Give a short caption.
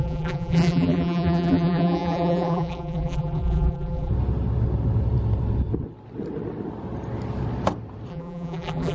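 SDMO RES13EC gas generator's Kohler CH740 V-twin engine running steadily inside its soundproofed enclosure, a low even drone.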